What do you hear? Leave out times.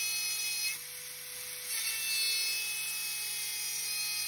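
High-speed dental handpiece spinning a round bur as it cuts a cavity into a typodont's upper front tooth, extending the preparation sideways.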